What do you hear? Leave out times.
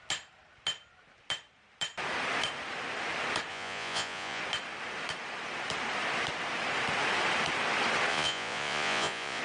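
Hand hammer striking a red-hot machete blade on a steel post anvil.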